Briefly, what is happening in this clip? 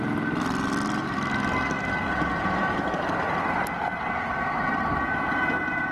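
Dutch ambulance two-tone siren, alternating steadily between a high and a low pitch.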